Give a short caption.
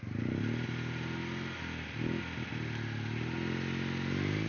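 Citroën Visa's two-cylinder engine revving hard under load as the car strains through a ditch.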